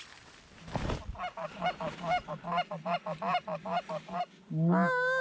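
A thump about a second in, then a fast run of goose-call clucks, about six a second, ending near the end in one long, loud moan: hunters calling on hand-held goose calls to geese that are coming in.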